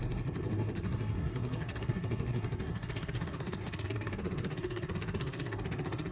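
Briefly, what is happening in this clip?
Motorized outrigger boat's engine running steadily at cruising speed, a loud, even drone with a constant hum, over the rush of water along the hull.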